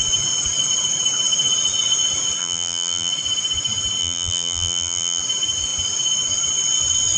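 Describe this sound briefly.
Steady, high-pitched chorus of night insects.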